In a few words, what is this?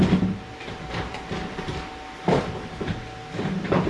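knocking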